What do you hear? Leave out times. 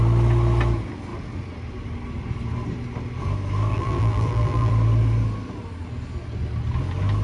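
JCB 3DX backhoe loader's diesel engine working under hydraulic load while it digs and loads earth.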